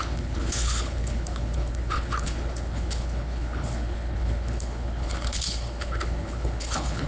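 Thin steel seal cable scraping and rustling as it is threaded through the holes of a plastic water meter's coupling nuts by gloved hands. A few short scrapes stand out over a steady low hum.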